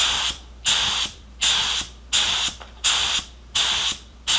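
Black Widow HTE air spray gun laying down clear coat in short trigger pulls: seven even bursts of hissing, about one every three-quarters of a second.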